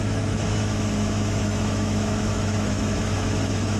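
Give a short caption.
Snowmobile engine running steadily, its pitch dipping slightly a couple of times.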